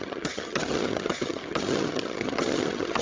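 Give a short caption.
An 18 mm, 16-shot firework cake (Iskra Line 'Blitz Rums') firing its silver-tailed shots, each ending in a titanium salute.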